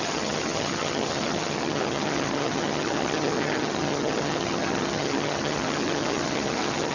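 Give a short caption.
Hail and heavy rain pelting wet pavement.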